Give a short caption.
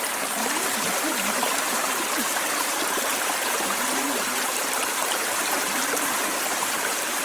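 Shallow stream flowing over rocks, a steady rushing and trickling.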